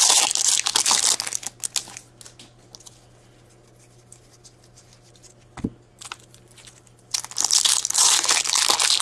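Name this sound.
card pack wrapper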